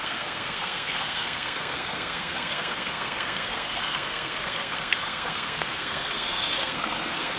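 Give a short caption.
A forest stream running over rocks: a steady rush of flowing water, with a few faint clicks.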